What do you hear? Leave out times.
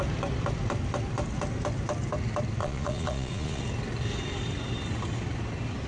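Metal kulfi mould tapped rapidly with a metal utensil.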